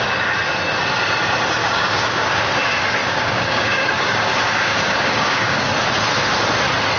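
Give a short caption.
A train rolling past close by: a steady, loud rush of steel wheels on the rails that keeps up without a break.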